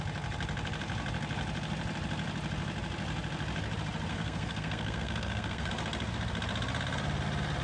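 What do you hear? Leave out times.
Yanmar YM1300D compact tractor's diesel engine running steadily as the tractor drives slowly.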